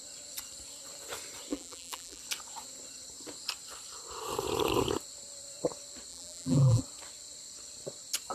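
Steady high chorus of crickets and other insects, with scattered small clicks and taps from someone eating. A short noisy rush comes about four and a half seconds in, and a brief voiced murmur about six and a half seconds in.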